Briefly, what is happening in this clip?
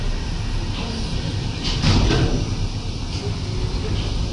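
PS Waverley's paddle wheel churning the sea, heard from inside the hull at a porthole.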